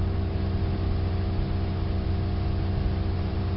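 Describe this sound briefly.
Steady background hum: a low drone with several steady higher tones over an even hiss, unchanging throughout.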